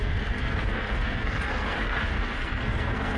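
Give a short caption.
Kickbike Fat Max kick scooter's fat tyres rolling over packed snow and ice at speed, with a steady rumble of wind on the microphone.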